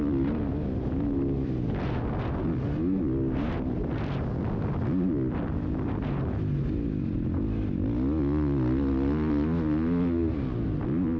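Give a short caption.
KTM motocross bike engine revving hard, its pitch rising and falling again and again as the throttle is opened and closed.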